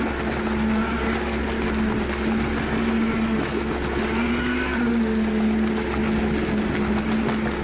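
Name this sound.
concrete pump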